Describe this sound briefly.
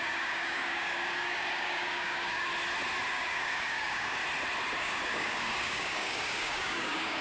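A 1979 Pontiac Trans Am's V8 held at high revs while its rear tyres spin and squeal in a burnout.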